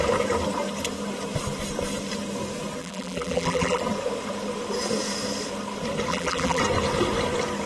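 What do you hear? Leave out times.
Scuba regulator breathing heard underwater.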